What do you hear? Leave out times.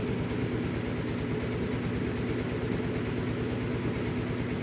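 A boat engine running steadily, a loud low drone with a fast even pulse, heard from aboard the moving boat.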